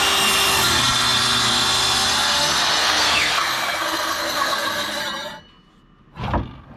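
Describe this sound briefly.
Ryobi sliding mitre saw starting up suddenly and running loud and steady while its blade cuts through a 1x8 pine board.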